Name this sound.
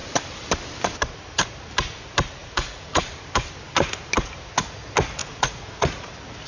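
hand saw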